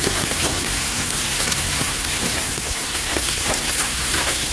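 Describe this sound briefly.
Steady rain falling into a puddle, an even hiss with many single drops splashing distinctly on the water.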